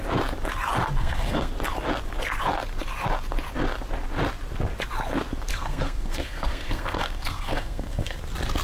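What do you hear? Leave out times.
Mouthfuls of packed shaved ice being bitten and chewed.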